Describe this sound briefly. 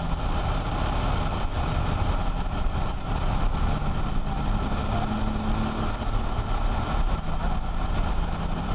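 Bucket truck's engine idling steadily, kept running to drive the raised aerial lift.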